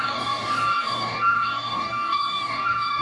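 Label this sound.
backup alarm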